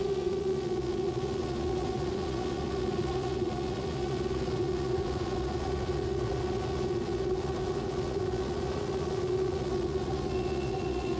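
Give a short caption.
Light aircraft's engine and propeller droning steadily in cruise: one strong steady pitch with overtones over a rushing noise, the pitch sagging very slightly at times.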